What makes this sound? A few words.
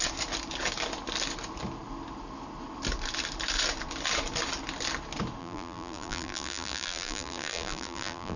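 plastic wrapper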